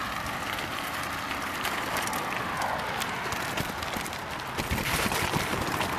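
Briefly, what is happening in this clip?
Steady rushing and crunching noise of a mountain bike moving over a gravel and stone track, with wind buffeting the microphone.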